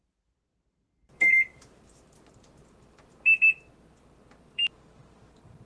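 Top-loading washing machine's control panel beeping as its buttons are pressed: one beep about a second in, a pair of slightly higher beeps about two seconds later, then a single short beep.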